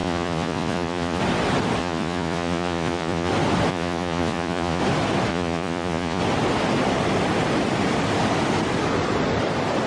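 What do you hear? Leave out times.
Bond Falls, water cascading over wide rock ledges, making a loud, steady rush.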